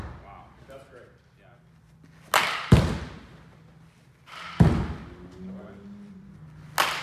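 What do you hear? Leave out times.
Baseball bat striking balls in a batting cage.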